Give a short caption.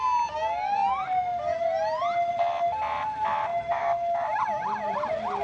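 Several sirens from the race convoy's escort vehicles sound at once, in overlapping slow wails that rise and fall.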